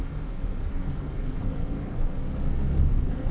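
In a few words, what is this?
car interior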